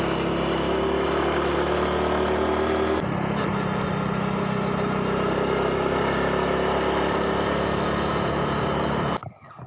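Small motorcycle's engine running steadily while being ridden at cruising speed, its note changing abruptly once about three seconds in. The engine sound cuts off suddenly near the end.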